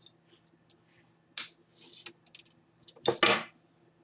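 Scissors snipping through pearl-and-rhinestone trim: a sharp snip about one and a half seconds in, a few faint ticks, then a louder double snip near the end.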